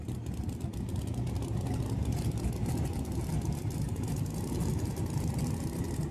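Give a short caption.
Twin-turbo Corvette drag car's engine running loud and rough in the staging lanes.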